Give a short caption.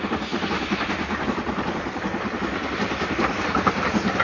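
GWR 5600-class 0-6-2 tank engine No. 6619 working a passenger train past, growing louder as it approaches.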